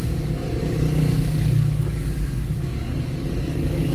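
A car's engine and road noise heard from inside the cabin as it creeps forward in slow traffic: a low, steady rumble that grows louder about a second in.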